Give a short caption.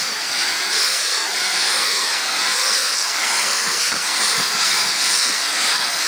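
Lawn sprinkler spraying water up against the underside of a wet trampoline mat: a steady hiss, with a few soft thuds of bare feet bouncing on the mat.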